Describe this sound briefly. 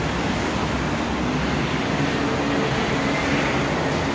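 Steady road traffic noise.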